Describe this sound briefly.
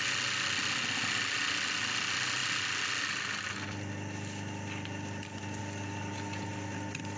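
Embroidery sewing machine stitching at speed while the hoop is guided by hand, with a steady high-pitched rattle.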